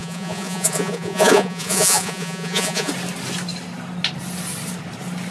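Bed linen being handled and pulled about: soft fabric rustling and light handling clicks, with a louder swish a little over a second in.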